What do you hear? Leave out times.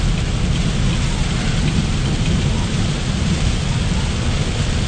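Steady road noise inside a car driving through heavy rain: a low rumble of tyres on the wet road, with rain on the car.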